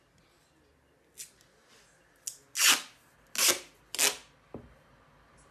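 Grey tesa duct tape being pulled off its roll in three loud rips about half a second apart, with a few softer ticks before and after.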